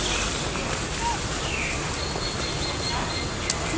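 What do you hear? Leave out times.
Outdoor forest ambience.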